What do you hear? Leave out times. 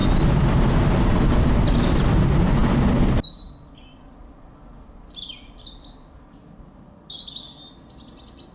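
Small songbirds chirping and whistling in short high calls, some sweeping downward, over a steady background hiss.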